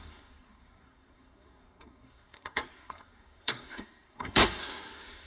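A body panel slams shut at the start, a few light clicks and knocks follow, and then the Fiat X1/9's engine cover is slammed shut about four and a half seconds in, its sheet-metal panel ringing briefly after the bang.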